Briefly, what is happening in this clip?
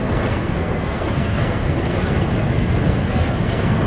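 Double-stack container well cars of a Florida East Coast Railway intermodal freight train rolling past: a steady low rumble of steel wheels on the rails, with an occasional clack over the rail joints.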